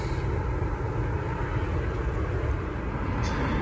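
Steady low background hum with faint noise, no distinct events.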